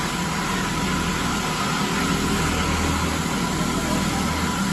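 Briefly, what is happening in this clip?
Advance SC750 walk-behind floor scrubber running as it scrubs: a steady motor drone with a thin, even whine over it and a low hum that wavers slightly.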